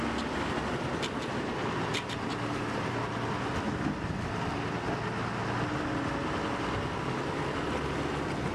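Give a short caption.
Heavy diesel engines running steadily under load: a wheel loader towing a loaded truck whose axle is broken.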